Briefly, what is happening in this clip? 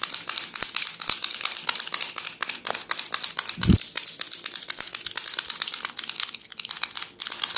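Rapid fine crackling and scratching from a metal pen-shaped massage tool worked over the neck and shoulder, close to the microphone.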